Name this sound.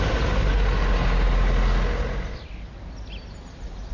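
vehicle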